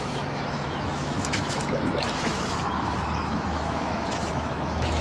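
Water gurgling and splashing along the hull of a small flat-bottomed rowboat as it is rowed, with a few sharp splashes or knocks at irregular moments.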